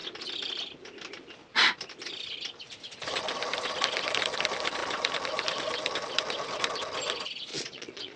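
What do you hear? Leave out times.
Precision Matthews PM-25MV benchtop milling machine cutting a metal block to square its sides.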